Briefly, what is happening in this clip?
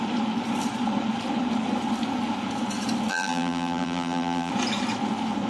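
Tabletop wet grinder running steadily, its stone rollers turning in the stainless drum as they grind soaked urad dal with its soaking water into idli batter.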